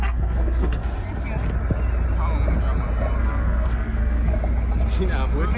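Steady low rumble of a car on the move, heard from inside the cabin, with faint voices in the background.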